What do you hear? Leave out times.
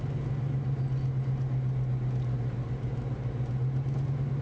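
Steady low drone of a car's engine and tyres on the road, heard from inside the cabin while driving.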